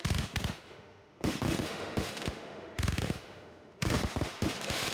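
Aerial fireworks firing: a series of sharp bangs, scattered at first, then a rapid cluster of bangs about four seconds in.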